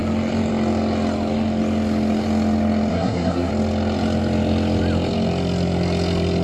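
Motorboat engine running at a steady pitch, a continuous low drone, with a few faint short chirps above it.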